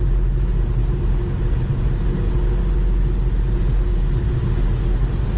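Steady low road and wind noise inside the cabin of a Tesla Model 3 cruising at highway speed, about 70 mph, with a faint steady hum above the rumble.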